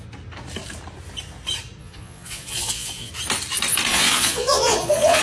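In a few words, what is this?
baby walker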